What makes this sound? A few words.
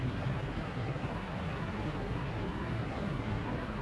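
aquarium filter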